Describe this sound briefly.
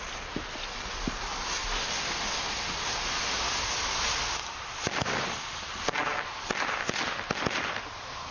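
A 32-shot firecracker strip going off.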